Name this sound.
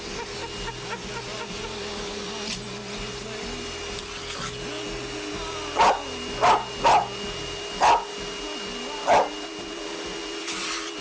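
vacuum cleaner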